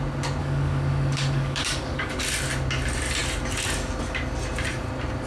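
Handling of a Smart Gun M57a and tools on a table: a few sharp clicks and knocks and several short scraping rustles, the longest near the end, over a steady low hum.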